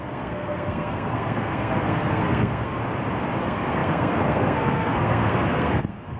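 Rushing wind on the microphone mixed with highway traffic noise, building up over several seconds and dropping off suddenly near the end.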